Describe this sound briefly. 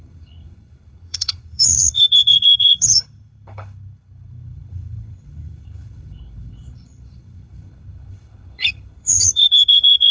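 Hill blue flycatcher (tledekan gunung) singing.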